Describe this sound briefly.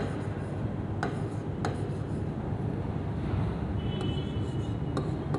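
Stylus tapping and scraping on the glass of an interactive display as someone writes by hand, with irregular sharp clicks at each stroke, over a steady low room hum.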